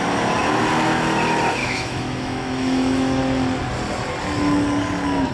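Muscle car engines at full throttle accelerating down a drag strip. The engine pitch climbs through each gear and drops at the shifts, about one and a half and three and a half seconds in and again near the end, then the sound fades.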